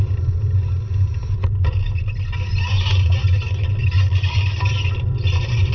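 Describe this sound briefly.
Riding noise from a road bicycle picked up by a handlebar-mounted GoPro: a loud, steady low rumble of wind and road, with a constant rattle of small clicks from the bike and mount over the pavement.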